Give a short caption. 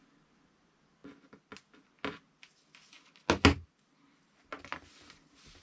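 Hands handling tools and parts on a workbench: scattered clicks and knocks.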